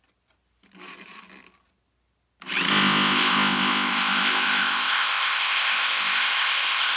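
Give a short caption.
Handheld electric sheet-metal shears cutting thin sheet metal: after a few light handling clicks.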